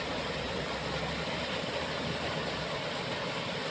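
Water spilling over a low weir in a concrete channel: a steady rushing.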